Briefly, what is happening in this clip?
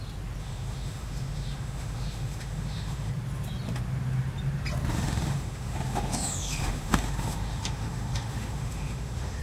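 Small aviary birds, finches and parrots, giving short scattered chirps and calls, with a few brief flutters of wings. A steady low hum runs underneath.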